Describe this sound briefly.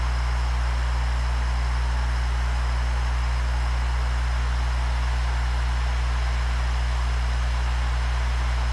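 Steady low electrical hum with a faint hiss underneath; nothing else happens.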